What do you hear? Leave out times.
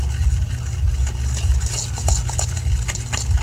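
Metal teaspoon stirring baking soda into boric acid water in a small plastic pot, with rapid, irregular clicks and scrapes of the spoon against the pot.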